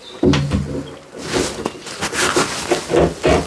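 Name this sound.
power tool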